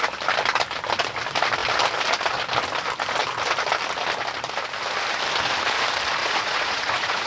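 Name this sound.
rain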